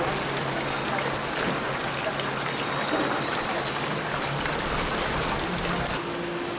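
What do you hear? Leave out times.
Chicken pieces sizzling and bubbling in a deep fryer of hot oil, a dense hiss.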